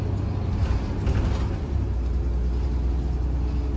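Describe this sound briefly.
Volvo B7RLE bus's six-cylinder diesel engine running under way, heard from inside the bus.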